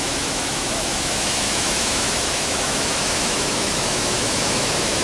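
A large plaza fountain's ring of vertical water jets spraying and crashing back into the basin: a steady, loud rush of falling water.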